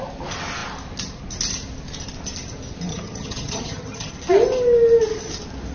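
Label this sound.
baby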